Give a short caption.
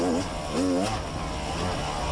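2015 Beta 250RR two-stroke enduro motorcycle engine being ridden hard, revving up and dropping back over and over, its pitch rising and falling with each opening and closing of the throttle.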